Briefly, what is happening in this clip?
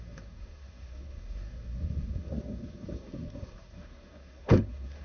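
A 2012 Kia Sportage's passenger door being shut: some low scuffing and handling noise.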